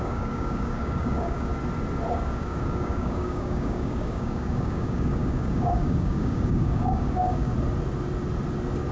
South Deering, Chicago, IL, USA - Guns of New Year 2014
Recording gun shots from neighbors to bring in the new year.
1 January 2014